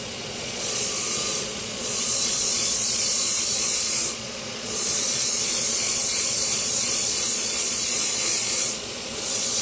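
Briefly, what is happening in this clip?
Steel being ground in tari blade-making.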